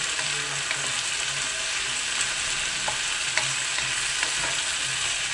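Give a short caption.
Vegetables and ground pork stir-frying in a wok: a steady sizzle, with a wooden spatula scraping and tapping against the pan now and then as the food is turned.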